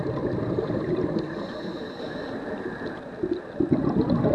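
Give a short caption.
Underwater sound of scuba breathing through a regulator.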